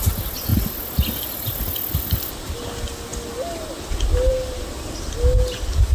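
A dove cooing faintly: one long coo that rises in pitch at its end, then three shorter, level coos, over a low rumble.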